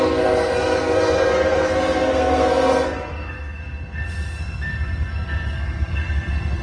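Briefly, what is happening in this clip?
BNSF diesel locomotive horn sounding for the grade crossing.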